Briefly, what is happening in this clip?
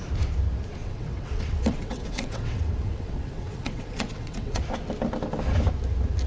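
Hands handling a portable turntable's tonearm and its foam packing sheet: scattered light clicks and taps with soft rustling, and a low rumble of handling.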